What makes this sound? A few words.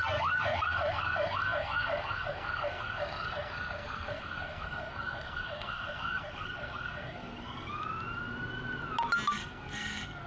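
siren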